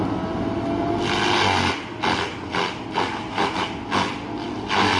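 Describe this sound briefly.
A rotary drum mulcher head on a Cat excavator grinding into standing tree trunks over the excavator's diesel engine. The grinding comes in rough, crackling stretches.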